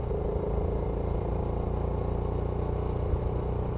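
BSA Gold Star 650's 650 cc single-cylinder engine running steadily as the motorcycle cruises, with road noise.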